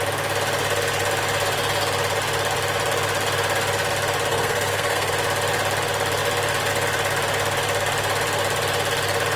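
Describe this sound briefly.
Super 8 film projector running: a steady, unchanging mechanical whir with a constant low hum beneath it.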